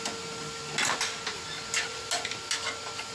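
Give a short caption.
Irregular sharp clicks and taps of wires, plastic connectors and pliers being handled while wiring a microwave oven's high-voltage transformer.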